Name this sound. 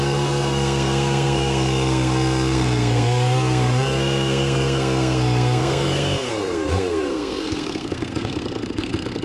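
chainsaw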